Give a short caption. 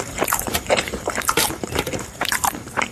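Close-miked crunching and chewing of crisp fried papad.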